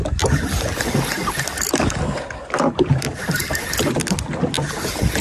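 Water lapping and slapping against the hull of a small drifting fishing boat, with a few sharp knocks, the loudest about two and a half seconds in.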